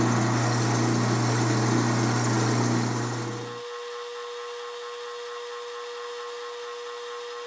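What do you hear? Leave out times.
12-inch Atlas metal lathe running a roughing cut on a steel rod: a steady motor hum with the hiss of the tool cutting.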